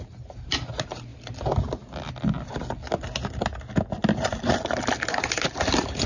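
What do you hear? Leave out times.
Shrink-wrapped cardboard blaster box of trading cards being torn open and its foil card packs handled: irregular crinkling, rustling and tearing, with a few sharp clicks.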